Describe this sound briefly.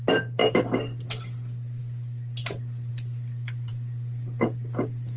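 Sharp clinks and knocks of a metal sublimation tumbler being handled and set against the work surface, in a few short clusters.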